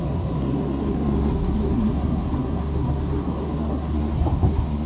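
Car engine running steadily in third gear, heard from inside the cabin with road noise, as the car drives up a motorway slip road.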